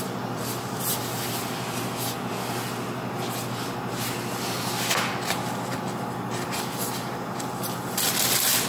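Light handling noises at a kitchen counter over a steady low hum: hands in disposable plastic gloves rustling as they handle a bread roll, with scattered small clicks. There is one sharp click about halfway through and a short burst of rustling a little later.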